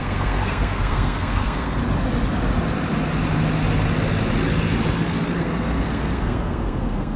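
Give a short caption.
Road traffic: cars passing by one after another over a steady low rumble.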